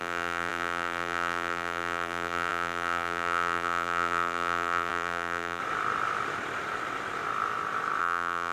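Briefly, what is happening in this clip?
Mash Cafe Racer 250's single-cylinder four-stroke engine running steadily under way, heard from on board with road and wind noise over it.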